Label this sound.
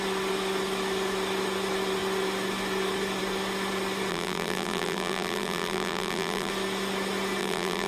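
blender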